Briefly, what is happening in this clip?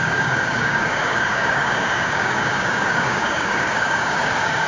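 An E5-series Shinkansen train running past.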